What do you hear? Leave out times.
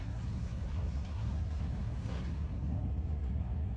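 Motorcycle engines running steadily with a deep, pulsing rumble, mixed with indistinct voices.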